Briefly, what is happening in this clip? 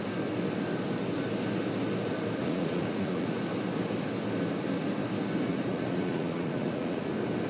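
HTC planetary floor grinder grinding a fine-floated concrete slab for a polished-concrete finish, a steady drone from its motor and the grinding heads on the concrete, with the dust extractor running on its hose.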